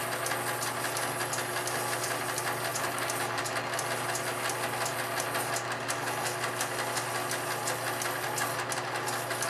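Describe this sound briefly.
Small metal lathe running steadily with a steady hum, its chuck spinning a wooden dowel. A block of sandpaper is held against the turning dowel to taper it.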